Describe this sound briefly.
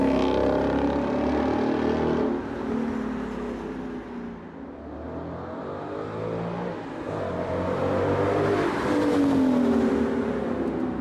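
Sixth-generation Ford Mustang accelerating hard as it drives past, engine revving.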